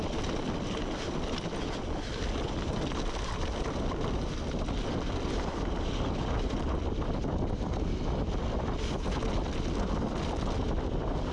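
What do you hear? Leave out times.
Gravel bike rolling fast downhill on a loose gravel road: steady wind rush on the microphone over the rumble and rattle of tyres and bike on gravel, with constant small clicks of stones.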